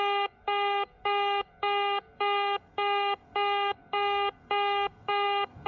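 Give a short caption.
Kintetsu in-station level crossing warning sounding its distinctive buzzy 'be-be' tone.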